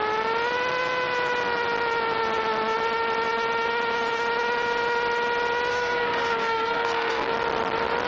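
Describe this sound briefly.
Brushless motors and propellers of a mini quadcopter (Suppo motors) whining steadily, the pitch rising and falling gently with throttle.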